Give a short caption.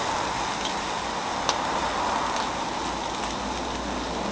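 Food sizzling on a flat-top griddle, a steady hiss.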